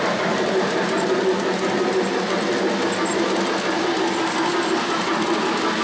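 O-gauge model freight cars rolling past on three-rail track: a steady rumble of metal wheels on the rails with light, rapid clicking.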